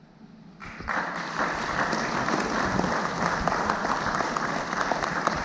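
Audience applause breaks out about a second in, after a short hush at the end of the piece, and continues steadily.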